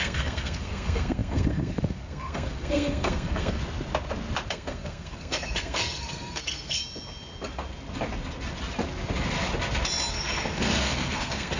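Covered grain hopper cars rolling slowly past, their steel wheels clacking and knocking over the rail joints of a newly installed track switch, with brief high wheel squeals a couple of times.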